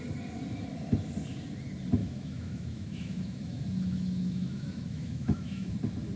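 Low, steady background rumble of stadium ambience on an athletics broadcast, with a few sharp knocks: one at the start, two about one and two seconds in, and one about five seconds in.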